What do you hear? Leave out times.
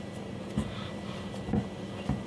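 Hand kneading a stiff plain-flour-and-water dough in a glass bowl: irregular knocks and taps of knuckles and dough against the glass, with soft rubbing between.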